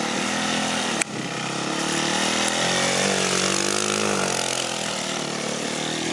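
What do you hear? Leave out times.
Suzuki LTZ 400 quad's single-cylinder four-stroke engine revving up and down again and again while its rear wheels spin in snow and mud. The throttle drops off briefly a few times.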